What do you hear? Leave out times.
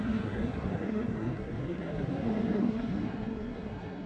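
PKP Intercity passenger coaches rolling past.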